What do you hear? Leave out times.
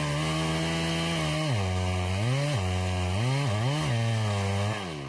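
Husqvarna 395 XP two-stroke chainsaw cutting deep into a large tree trunk, its engine pitch sagging under load and rising again as the throttle is eased, several times, with a few quick throttle blips.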